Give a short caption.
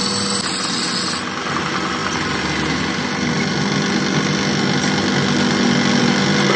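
Metal-turning lathe running with a steady hum while a boring tool cuts the inside of a spinning piston blank.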